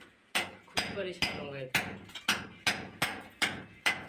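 Hammer blows in a steady rhythm, about two to three sharp strikes a second.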